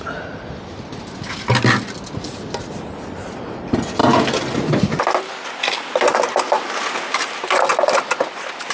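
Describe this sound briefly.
Shovel scooping and scraping damp shredded-cardboard worm bedding off the bed of a painted metal cart and tipping it into plastic buckets.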